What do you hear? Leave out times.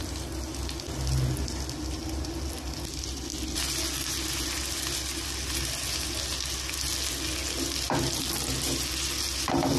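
Flour-dredged mackerel pieces frying in oil in a pan.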